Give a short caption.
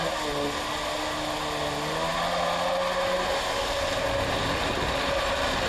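Kawasaki X2 stand-up jet ski's two-stroke engine running under way.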